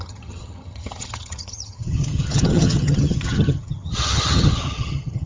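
Low, uneven buffeting of handling and wind noise on a phone microphone while walking through grass, with rustling of the vegetation, starting about two seconds in. A faint high bird chirp sounds just before it.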